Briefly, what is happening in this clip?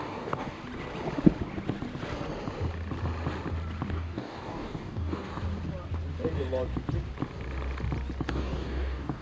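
Indistinct voices of several people talking outdoors, none close to the microphone, over a low bass line that steps between a few notes.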